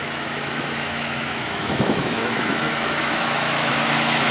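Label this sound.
traffic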